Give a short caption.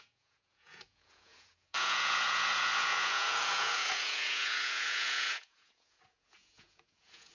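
Cordless Milwaukee FUEL brushless jigsaw cutting through plywood.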